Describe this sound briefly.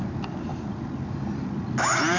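Ducted-fan motors of a radio-controlled A-10 model jet throttling up for a takeoff run.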